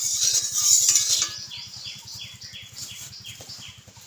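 A flat metal spatula scraping around a steel kadai, spreading hot oil, for about the first second and a half. Then a quick series of short falling chirps, about three a second, from a bird, over a steady low hum.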